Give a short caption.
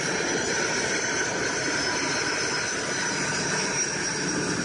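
Jet engines on an airport ramp: a regional jet taxiing past with a steady engine whine.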